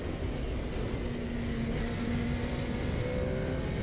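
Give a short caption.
Suzuki GSX-R600's inline-four engine running at road speed under a steady rush of wind noise.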